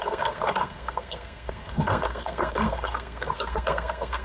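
Someone chewing crunchy honey popcorn: a quiet, irregular run of small crunches and clicks.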